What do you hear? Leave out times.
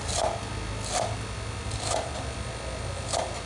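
Kitchen knife chopping leafy green herbs on a wooden cutting board.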